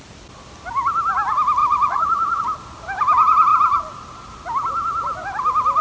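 A bird calling in rapid quavering phrases, four of them, starting about half a second in, over a faint steady high tone.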